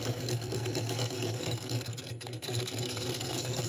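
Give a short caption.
Wood lathe starting up and spinning a bamboo and colored-pencil blank while a carbide-tipped hollowing tool scrapes out its inside: a harsh rasping over the lathe's steady hum. A few clicks come first.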